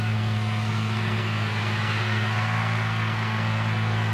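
Claas Jaguar 970 forage harvester running steadily under load while chopping whole-crop triticale, a constant low hum under a busy mechanical rush, with the tractor pulling the trailer alongside adding to it.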